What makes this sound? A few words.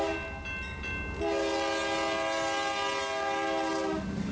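train horn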